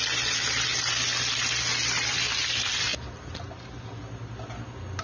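Chicken wings deep-frying in hot coconut oil, a dense steady sizzle. It cuts off abruptly about three seconds in, leaving a few faint light clicks.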